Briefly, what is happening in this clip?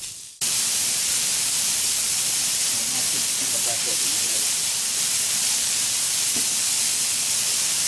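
Raw beef burger patties sizzling on a flat-top griddle in hot bacon grease.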